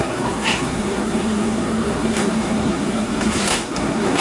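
A steady low machine hum of indoor equipment, with a few light clicks and knocks.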